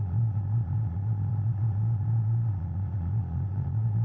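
The 1967 Cessna 172H's Continental O-300 six-cylinder engine and propeller running steadily in level flight, a loud, even drone with a low hum, heard inside the cabin.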